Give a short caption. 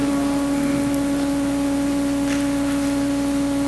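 A faint, steady pure tone held at one pitch without any change, with a few soft shuffling noises around it.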